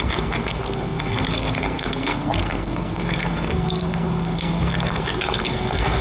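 Close-miked chewing of sushi rolls, with many small wet mouth clicks and crackles.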